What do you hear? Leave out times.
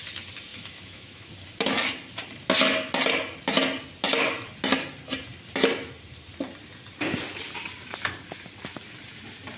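Spices sizzling in hot oil in an aluminium kadai, with a steel slotted spatula scraping and clacking against the pan as it stirs.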